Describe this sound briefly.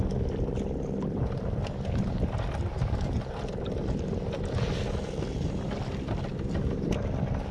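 Strong wind buffeting the microphone in a steady low rumble, with frequent small splashes of choppy water against a plastic sit-on-top kayak hull.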